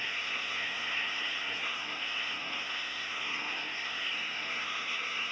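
Airflow rushing past the cockpit of a Schleicher ASK 23b glider: a steady hiss with a whistling tone that slowly wavers up and down in pitch.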